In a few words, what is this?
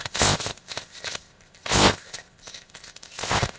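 card pack wrapper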